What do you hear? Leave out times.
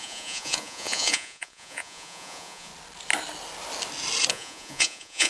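Scattered metal clinks, knocks and scraping as the steel arm of a homemade pipe bender is handled and turned on its pivot against the aluminium former.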